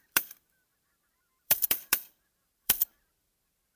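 Geese honking: short, loud calls, two near the start, then a quick run of four, then one more, with fainter honking from the flock in between.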